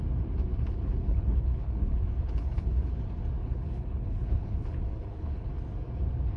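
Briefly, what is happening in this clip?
Steady low rumble inside an Amtrak Superliner sleeping car as the train rolls along the track, with faint scattered ticks over it.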